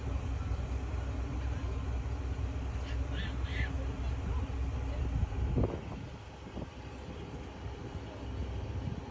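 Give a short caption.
Boat engine running steadily at low speed, a deep even drone.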